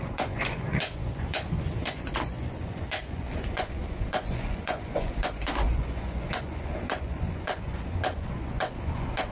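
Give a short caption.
Hand hammers striking a red-hot steel blade cut from a chainsaw bar on an anvil, forging it into a cane-cutting knife: a run of sharp ringing blows.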